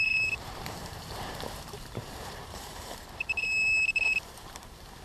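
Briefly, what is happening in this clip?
Handheld metal-detecting pinpointer probe beeping in a high tone: a stuttering run of beeps that settles into a near-steady tone.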